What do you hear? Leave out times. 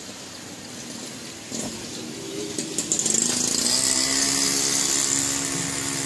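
Road traffic passing.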